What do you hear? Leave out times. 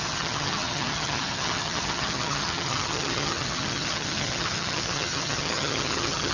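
Steady rush of flowing stream water, an even hiss.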